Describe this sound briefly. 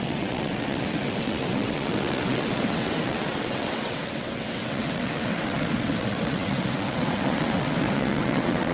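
Rough sea surf breaking on a pebble-and-sand beach.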